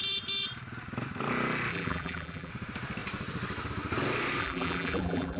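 Dirt bike engine running and revving, a dense run of firing pulses that swells in loudness twice, after a brief laugh at the very start.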